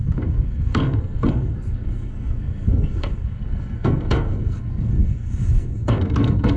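Tractor engine running with a steady low rumble, with a dozen or so sharp metallic knocks and clanks at irregular intervals over it.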